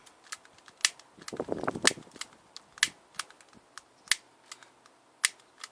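A handheld lighter clicked over and over, about two or three sharp clicks a second, failing to catch. A short rushing noise comes about one and a half seconds in.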